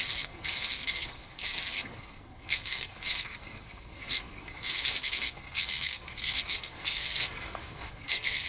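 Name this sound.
fishing reel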